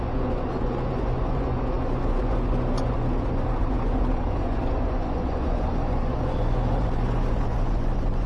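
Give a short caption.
City bus engine idling close by.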